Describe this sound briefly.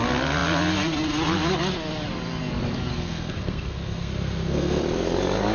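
Suzuki RM125 two-stroke single-cylinder motocross engine heard from on the bike, revving up and dropping off again and again as the rider accelerates and shuts off around the track.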